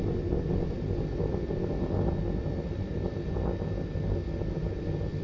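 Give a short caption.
Starship SN9's Raptor rocket engines firing as the vehicle climbs, heard from the ground as a steady low rumble with small swells.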